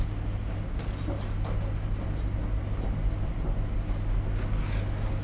berlin, hermannstr. - waschsalon / laundry
waschsalon / laundry ambience